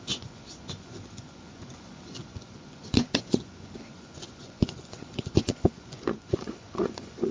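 Hands stripping the cover and padding off an old bike saddle: small scrapes and rustles, with a few sharp knocks about two and a half seconds in and again around four and a half to five and a half seconds in, then a run of light clicking and scraping.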